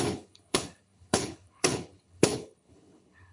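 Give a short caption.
Latex party balloons being popped one after another.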